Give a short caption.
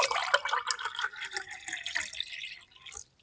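Water being poured into an empty glass tumbler.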